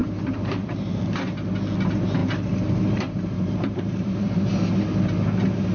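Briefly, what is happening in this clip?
JCB backhoe loader's diesel engine running steadily as the backhoe digs a roadside trench, with scattered knocks from the working arm and bucket.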